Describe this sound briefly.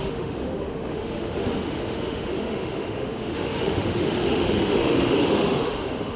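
Ocean surf washing around the shallows.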